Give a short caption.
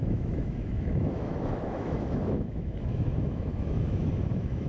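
Steady wind rumbling on an action camera's microphone while skiing downhill, with skis hissing over the groomed snow.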